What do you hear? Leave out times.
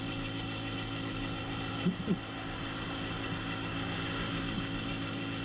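Dafra Super 50cc motorcycle's small single-cylinder engine running at a steady cruising speed, heard from the handlebars with wind and road noise.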